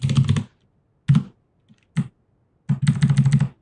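Computer keyboard being typed on: quick runs of keystrokes, a cluster in the first second, two single strokes, then another run near the end, as a web address is typed.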